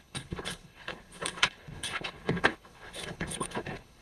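Wrench clinking and scraping against metal at a bolt on a snowmobile's rear skid suspension: a string of irregular clicks and clanks, the sharpest about one and a half seconds in.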